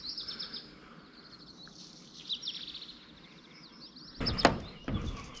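Birds chirping in quick repeated trills. From about four seconds in, rumbling and thumps close to the microphone, with a few sharp knocks, drown them out.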